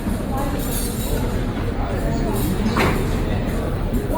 Aarau, Altstadt, Schweiz - Rathausgasse
Street atmosphere in the pedestrian zone of the old part of Aarau, mainly people in restaurants on the street, note the specific echo of the sound that is produced by the specific roofs of the city
Aarau, Switzerland